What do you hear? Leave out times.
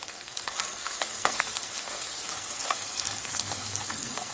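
Tiny kachki fish dropped into hot oil in a non-stick kadai, setting off a loud deep-frying sizzle that starts suddenly and dies down slowly.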